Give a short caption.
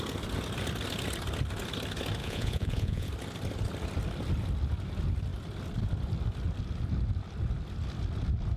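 Vought F4U-5N Corsair's Pratt & Whitney R-2800 Double Wasp radial engine running steadily on the ground.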